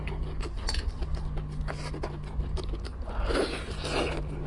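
Close-miked biting and chewing of steamed lobster meat: soft wet mouth sounds with small clicks, swelling twice, about three and a half and four seconds in.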